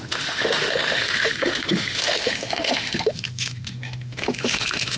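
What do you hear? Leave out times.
Hooked fish splashing and thrashing at the water's surface beside the boat, with water splattering and dripping in many short bursts over a faint steady low hum.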